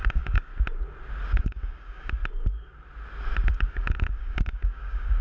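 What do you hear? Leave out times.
Downhill mountain bike ridden fast over a dirt track, heard from a helmet camera: wind rumbling on the microphone and tyre noise on dirt, with frequent sharp knocks and rattles from the bike over bumps. The noise eases briefly a couple of times.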